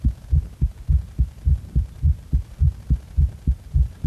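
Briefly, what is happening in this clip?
Human heartbeat heard through a chest recording, a steady run of evenly spaced low thumps. It is the uploader's heart after drinking a Monster energy drink.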